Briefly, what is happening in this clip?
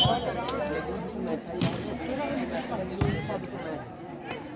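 A volleyball is struck by hand in a rally.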